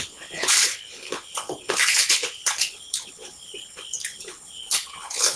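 Close-up eating sounds of fuchka (pani puri): crisp puri shells being cracked, dipped in spiced water and crunched and slurped in quick succession. They come as a series of short, noisy bursts about a second apart.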